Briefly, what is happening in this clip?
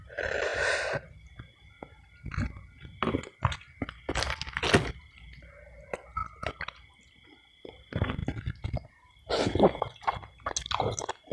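Close-up chewing and mouth sounds of a man eating tender ingkung chicken by hand: wet smacks and clicks in irregular clusters with short pauses between mouthfuls.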